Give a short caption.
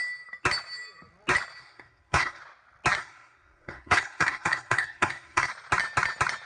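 Pistol-caliber carbine firing a string of shots at steel targets, the steel plates ringing with a short metallic clang after hits.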